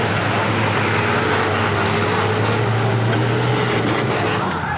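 Modified off-road pickup's engine running hard at high revs, held steady under load as the truck climbs a steep mud bank with its wheels spinning. The engine eases off slightly near the end.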